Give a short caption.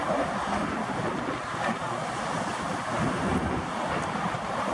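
Steady traffic noise on a bridge roadway: engines and tyres of cars, pickups and the diesel barrier transfer machine ("zipper truck") moving slowly past close by.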